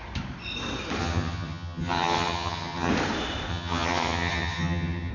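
Squash rally: the ball is struck hard by racquets and smacks off the court walls, a string of sharp hits roughly one a second, echoing in the enclosed court.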